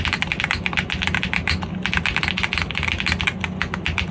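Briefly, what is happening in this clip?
Owlab Mr. Suit R2 mechanical keyboard with a POM plate, full foam dampening, lubed Zaku linear switches and GMK Norse keycaps being typed on. A few scattered keystrokes, one sharp and loud, come first.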